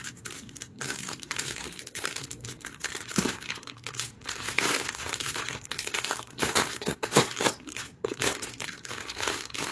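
Thin plastic packaging bag crinkling and crackling irregularly as it is handled and opened by hand.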